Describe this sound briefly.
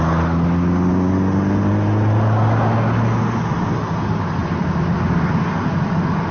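Road traffic with a steady engine hum and cars passing in slow swells.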